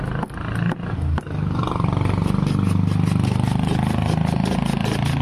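A block of ice is shaved by hand on a wooden ice-shaving box, a fast, even run of scraping strokes that starts about two seconds in. A few sharp knocks come first, and a steady low hum runs underneath throughout.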